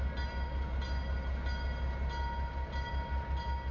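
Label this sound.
diesel locomotive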